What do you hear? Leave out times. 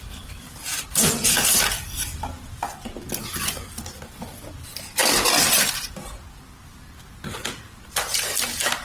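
Cardboard toy packaging handled during unboxing: a run of rustles, scrapes and knocks as the inner tray and cardboard inserts are pulled out and set down on a table.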